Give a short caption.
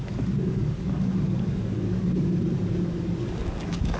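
Dry grass, sticks and wood chips rustling as they are handled and pushed into a metal camp cup.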